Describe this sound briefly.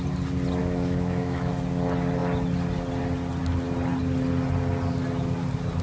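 Steady drone of an engine running at a constant speed, holding one pitch throughout.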